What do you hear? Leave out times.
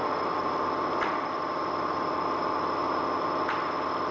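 Semi-automatic roll film laminator with sheet separator running.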